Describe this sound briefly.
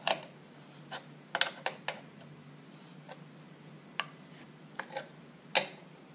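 Irregular light clicks and clacks of metal parts and hand tools being worked on a motorcycle's handlebar controls during a front brake master cylinder install, in scattered clusters with quiet gaps between.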